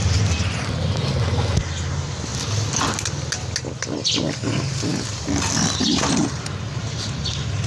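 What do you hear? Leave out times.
Brooding King-cross pigeon on its nest giving low coos and grunts as it is disturbed.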